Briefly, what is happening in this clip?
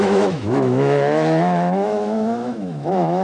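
Rally car engine revved hard as the car approaches and passes close by. The pitch climbs and drops several times through gear changes and braking.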